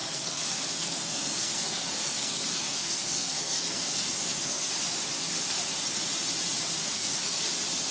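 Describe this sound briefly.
A steady rushing hiss.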